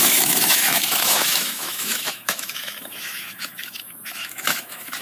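Skateboard wheels rolling on rough asphalt, the rumble fading as the board moves away, followed by a few sharp clicks in the second half.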